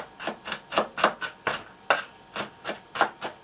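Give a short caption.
Chef's knife mincing garlic on a wooden cutting board.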